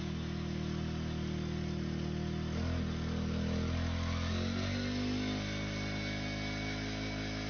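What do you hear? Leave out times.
Four-stroke brush cutter (paddy cutter) engine running with its circular blade spinning.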